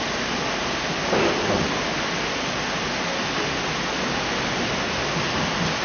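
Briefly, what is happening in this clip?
Steady running noise inside a Sydney Trains K-set double-deck electric multiple unit under way, a constant rumble and rush of wheels on rail.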